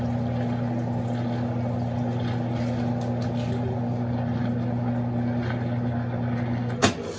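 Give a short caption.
Consul Super Cargo CWL10A top-loading washing machine running a spin-and-drain stage between wash and rinse: a steady motor and pump hum with water running as the basket turns the load.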